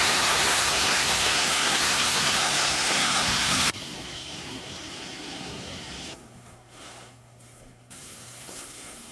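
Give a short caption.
Whole walleye deep-frying in a wok of hot oil.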